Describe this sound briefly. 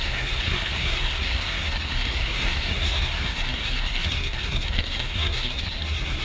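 Steady wind and road noise rushing over a helmet-mounted microphone on a moving motorcycle, with the Suzuki V-Strom 650's V-twin engine running underneath.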